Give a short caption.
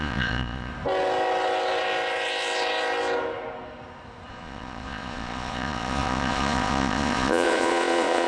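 Diesel locomotive air horn sounding the long-long-short-long grade-crossing signal.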